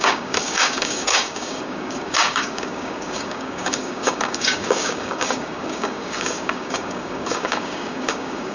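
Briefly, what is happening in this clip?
Plastic screen bezel of an HP G71 laptop being pressed back onto the lid, its clips snapping into place: a long string of sharp, irregular plastic clicks, some much louder than others.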